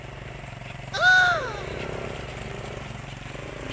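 Small ATV engine idling with a steady low rumble. About a second in, a person gives one short, loud, high-pitched cry that rises and then falls in pitch.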